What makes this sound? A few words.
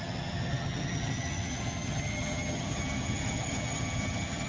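diesel locomotive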